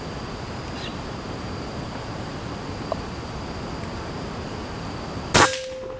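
A single air rifle shot about five seconds in: one sharp crack that dies away within half a second, a head shot at a junglefowl that misses. Under it, a steady high-pitched insect drone.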